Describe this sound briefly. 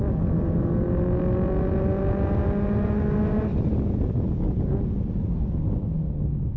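Car engine and exhaust under hard driving.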